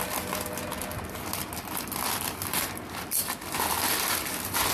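Plastic courier mailer bag crinkling and rustling as it is cut with scissors and pulled open by hand, in irregular crackles; the rustling gets louder near the end.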